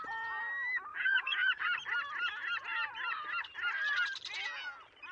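A flock of geese honking, many calls overlapping, with a brief lull about five seconds in.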